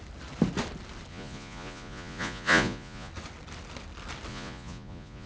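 Plastic wrapping and a canopy cover rustling and crinkling as they are handled, with a couple of sharper crackles, the loudest near the middle.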